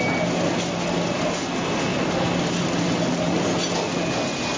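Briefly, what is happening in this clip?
Automatic hamburger shrink-wrap packing line running: steady mechanical clatter from the belt infeed conveyor and wrapping machine over a steady low hum.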